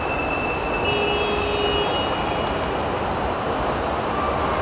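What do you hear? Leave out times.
Steady outdoor traffic noise, a continuous hum and rush of vehicles.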